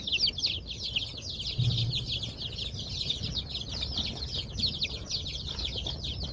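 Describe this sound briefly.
A brood of chicks peeping without pause: many short, high, falling peeps overlapping in a dense chorus.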